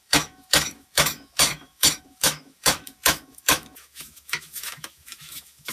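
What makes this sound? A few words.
hammer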